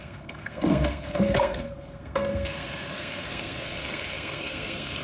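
A stainless steel bowl clanks a few times against the sink as shrimp and crabs are tipped into a plastic basin, about a second in. A kitchen tap then runs steadily onto the seafood in the basin and is shut off suddenly just before the end.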